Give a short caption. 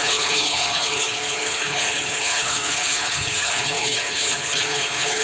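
Braun Series 3 ProSkin 3010s electric foil shaver running as it is drawn over two-day stubble under the chin and on the neck: a steady buzz whose pitch wavers slightly.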